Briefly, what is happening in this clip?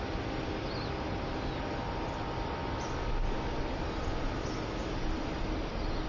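Distant port ambience across open water: a steady industrial and ship machinery hum with a few faint bird chirps.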